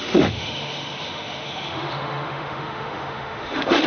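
Two short knocks, then a low, steady engine hum that sets in about half a second in. A brief louder burst comes near the end.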